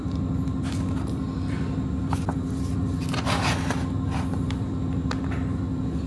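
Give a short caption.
A steady low mechanical hum runs throughout.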